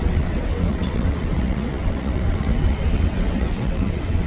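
Locomotive-hauled passenger train moving slowly through the station: a steady low rumble of wheels on the rails.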